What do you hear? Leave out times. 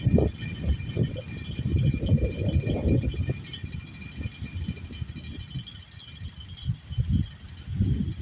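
Wind gusting over the phone's microphone, a rumble that swells and drops.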